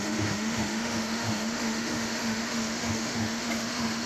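Philips mixer grinder running at a steady speed, its motor whirring with a constant hum as the blender jar grinds boiled tomatoes, onion, garlic, ginger and chillies into a gravy paste.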